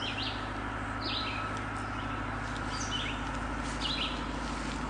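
A small bird calling outdoors, short chirps repeated about once a second, over a steady low rumble.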